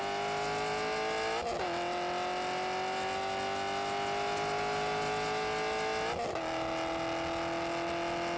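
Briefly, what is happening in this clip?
Exhaust of a 2015 Camaro Z28's 7.0-litre V8 with an aftermarket cam, heard close at the rear bumper.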